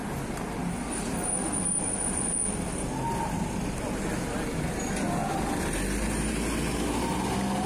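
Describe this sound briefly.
Street background of traffic and faint voices of passers-by.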